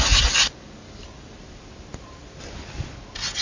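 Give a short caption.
A paintbrush rubbing and scrubbing on a surface in two scratchy stretches.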